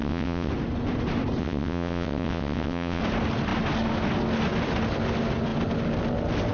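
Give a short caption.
Sport motorcycle at highway speed under heavy wind noise on the microphone.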